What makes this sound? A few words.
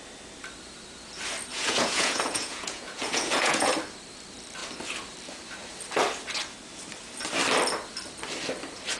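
paper bag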